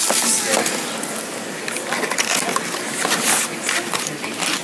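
Foil trading-card packs and their cardboard box handled as the packs are lifted out: light rustling with a few sharp taps.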